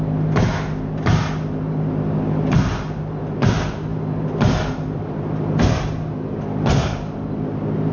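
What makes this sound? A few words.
nail gun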